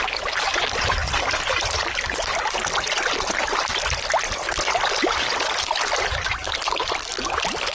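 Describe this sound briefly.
Many pond fish feeding at the surface among floating feed pellets: a constant patter of small splashes, pops and slurps.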